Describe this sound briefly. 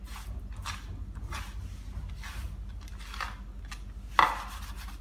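Bare hand mixing damp, crumbly quail feed and egg on an aluminium tray.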